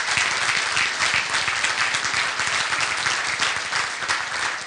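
Audience applauding with steady clapping that begins to thin out near the end.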